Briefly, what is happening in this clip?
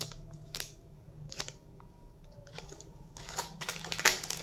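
Plastic candy wrapper crinkling and crackling in the hands, in irregular bursts with a few short pauses, as the packet is torn open.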